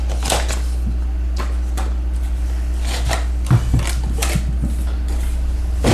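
Soft, scattered taps and knocks of a trading-card box being handled: the lid opened and the small inner card case lifted out and set down on the table, the loudest knock near the end.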